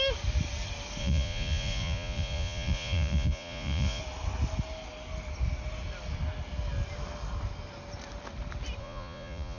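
Wind buffeting and handling bumps on a phone microphone, uneven and loudest about three and a half seconds in, with a faint steady hum underneath. A person's long held call cuts off just after the start.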